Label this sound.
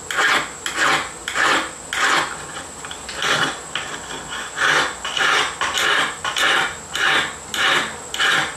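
file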